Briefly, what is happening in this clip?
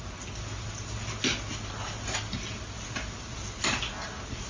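A German shepherd gnawing a bone, teeth clicking and scraping on it in a few sharp clicks.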